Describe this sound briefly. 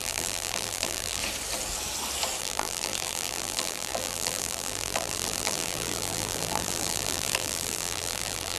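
Tomato, onion, garlic and curry leaves sizzling in hot oil in a non-stick kadai, stirred with a wooden spatula that clicks and scrapes against the pan now and then.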